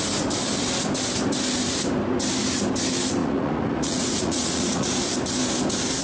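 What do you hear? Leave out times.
Gravity-feed paint spray gun hissing as paint is laid on in passes, the hiss broken by many short gaps where the trigger is let off.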